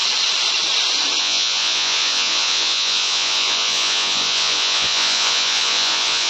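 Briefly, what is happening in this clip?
Kababs shallow-frying in hot oil on a flat tawa: a steady, loud sizzle, with a few faint taps.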